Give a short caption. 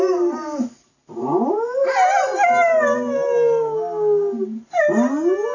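German Shepherd–Husky mix puppy howling: repeated wavering howls that rise and fall in pitch, broken by short yips and brief pauses.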